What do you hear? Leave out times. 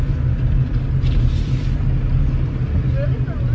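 Steady low rumble of a car running, heard from inside the cabin as it moves slowly.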